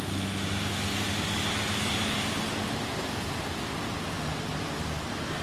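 Distant rumble of an Airbus A320-216's CFM56 jet engines as the airliner climbs away, slowly fading.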